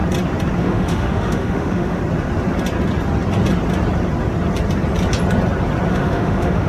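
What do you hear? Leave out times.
Steady low rumble inside a tour bus, with faint light clicks and rattles on top.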